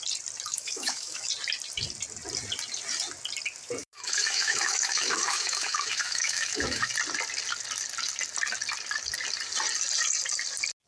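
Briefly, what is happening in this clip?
Batter-coated baby corn and taro pieces sizzling and crackling as they deep-fry in hot oil.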